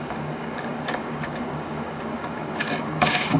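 Light clicks and a few knocks of small hardware as a hand works the bolts and butterfly nuts on the edge of an RC car work stand's plate, louder and closer together from about two and a half seconds in, over a faint steady hum.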